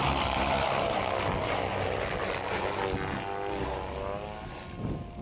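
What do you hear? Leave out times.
Radio-controlled SAB Goblin 700 and Goblin 380 helicopters flying, their main rotors and motors making a loud, steady blade noise.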